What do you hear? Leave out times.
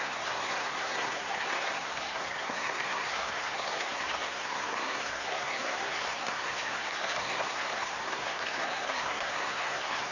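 Shallow water running over stones in a mountain stream or lake edge: a steady rush of moving water.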